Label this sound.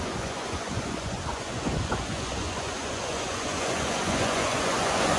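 ocean waves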